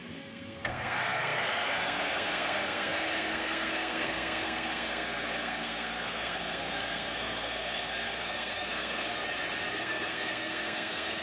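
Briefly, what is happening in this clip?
A dust-extraction vacuum spins up and runs steadily.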